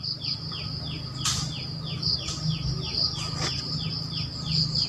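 Bamboo-forest ambience of calling insects and birds: a steady high-pitched trill and a short falling chirp repeating about three times a second, over a low rumble, with a few soft clicks.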